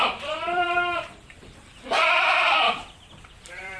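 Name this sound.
goat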